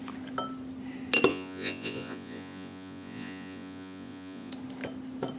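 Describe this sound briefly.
Porcelain soup spoon clinking against a ceramic stew pot and bowl, a scattered run of light clinks.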